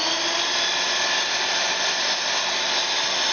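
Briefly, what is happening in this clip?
Small electric belt sander running steadily while the cut ends of short metal pipes are smoothed against the belt.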